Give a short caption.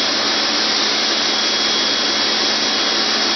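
Loud steady running noise of a chemical tanker's engine room machinery, with a thin steady high whine through it.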